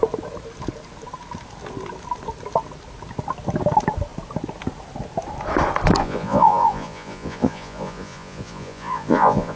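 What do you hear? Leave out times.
Underwater sound on a freediving spearfishing dive over rocks.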